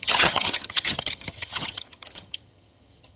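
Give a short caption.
A Panini Elite football card pack's shiny wrapper being torn open and crinkled by hand.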